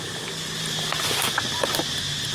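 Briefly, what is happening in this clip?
Steady, high-pitched chorus of forest insects.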